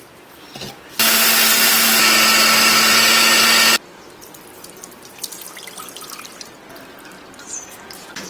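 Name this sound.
mixer grinder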